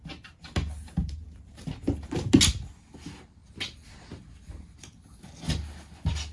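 A cat scuffling with a toy on a fabric play mat: irregular thumps, rustling and scratching, with the loudest flurry about two and a half seconds in and two more thumps near the end.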